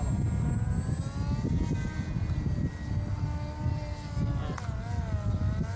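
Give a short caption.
Electric motor and propeller of a 50-inch RC delta wing, a pitched whine that rises and falls as the throttle is worked in flight.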